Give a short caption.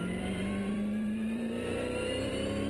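Holden Commodore V8 Supercar's V8 engine at speed on track, heard on board: the revs climb and dip again and again as the sequential gearbox is shifted.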